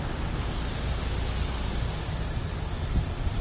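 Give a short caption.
Road traffic.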